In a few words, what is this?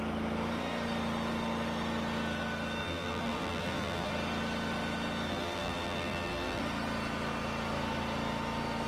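bandsaw mill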